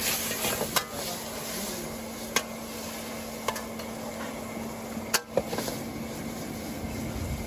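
Food sizzling in a wok over an open-flame stove as it is stir-fried, the metal ladle scraping the pan and knocking sharply against it four times.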